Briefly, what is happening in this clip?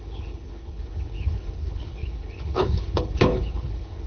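Wooden stir stick and paint can being handled: a few scattered knocks and clicks.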